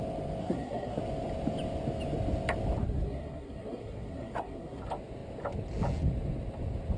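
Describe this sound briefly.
Outdoor rumble of wind and water around a drifting fishing canoe, with a steady hum.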